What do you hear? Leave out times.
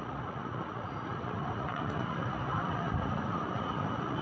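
Steady rumbling background noise.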